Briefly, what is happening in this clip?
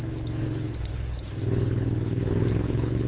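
Honda X-ADV 750's parallel-twin engine running under way, its pitch rising and falling with the throttle several times.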